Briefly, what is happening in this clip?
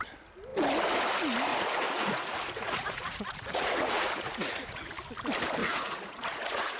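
River water splashing and churning right at the microphone in loud, irregular surges.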